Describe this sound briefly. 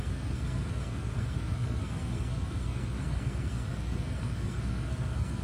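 Steady low rumble of cabin noise inside a Tesla electric car, with no engine note.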